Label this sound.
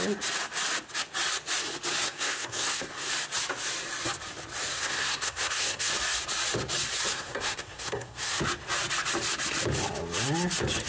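rag wiping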